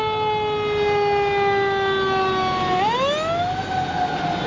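Hook-and-ladder fire truck's siren wailing: one long tone that slowly falls in pitch, then sweeps back up about three seconds in.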